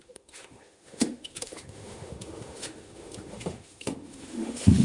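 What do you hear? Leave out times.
Blue plastic feed basins being picked up and handled, giving scattered hollow knocks and scrapes.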